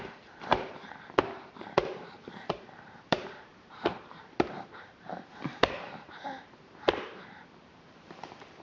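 Repeated sharp knocks on a baby's high-chair tray, about one every half second, stopping about seven seconds in. Softer small sounds follow.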